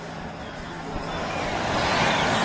Soundscapes > Nature
Birds, Waves, Piano, Water, Voices - Biennale Exhibition Venice 2025
A mix of birds, waves, piano, water and voices. Very nice sound, rich and unexpected (to me). Sound recorded while visiting Biennale Exhibition in Venice in 2025 Audio Recorder: Zoom H1essential
ambience, biennale, bird, birds, exhibition, field-recording, nature, people, piano, talking, venice, voices, water, waves